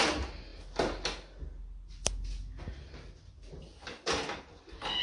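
Plastic frame of an LG 47LB652V TV's backlight assembly being handled and set into place: a handful of light knocks and clatters, with one sharp click about two seconds in.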